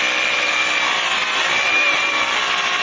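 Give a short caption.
OSUKA OSRH-26 cordless brushless SDS rotary hammer drilling a 6 mm hole into an old, very hard concrete floor in hammer-drill mode, spinning and hammering at once; the bit goes in easily.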